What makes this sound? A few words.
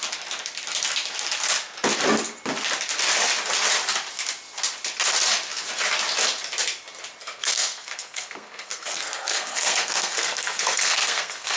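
plastic bag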